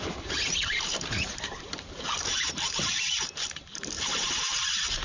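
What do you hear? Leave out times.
Sea water slapping and sloshing against the hull of a jet ski sitting still on the water, coming in uneven bursts.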